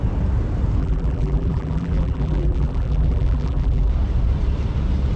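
Steady low rumble of city background noise, with no distinct events standing out.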